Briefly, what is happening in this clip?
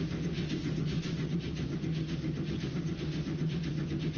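Steady running noise inside the cab of the 1910 Swedish State Railways E2 steam locomotive no. 1040: a constant low hum and rumble with a fast, even clatter over it.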